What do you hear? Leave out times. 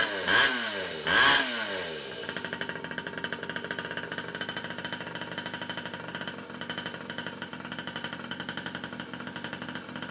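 47 cc two-stroke pocket bike engine running steadily on its first start after reassembly.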